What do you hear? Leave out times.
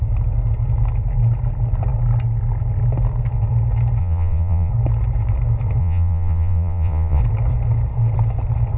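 Steady low rumble of a bicycle ride over a boardwalk, picked up by a handlebar-mounted GoPro: tyre and frame vibration and wind on the microphone, with scattered light clicks and knocks.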